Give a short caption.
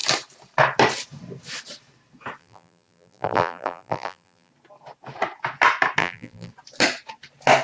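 Hockey card box being opened and handled on a glass counter, the cards inside in clear plastic holders: a stream of irregular clicks, taps and rustles of cardboard and plastic.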